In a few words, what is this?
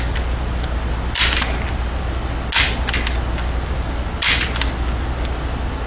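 pistol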